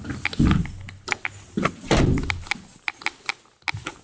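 Handling noise from a phone carried with its microphone covered: fabric rubbing on the microphone swells twice, about a second in and again near the middle, amid a string of sharp clicks and knocks.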